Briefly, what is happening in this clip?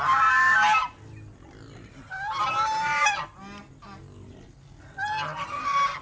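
Domestic goose honking.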